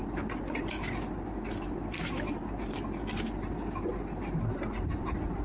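Crisp fried pani puri (phuchka) shells crackling as they are cracked open by hand and crunched while eating: a scatter of small, sharp crackles.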